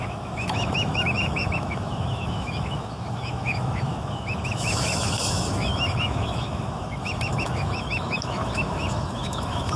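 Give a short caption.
Mute swan cygnets peeping: many short, high peeps in quick runs, over low steady background noise, with a few brief bursts of high noise.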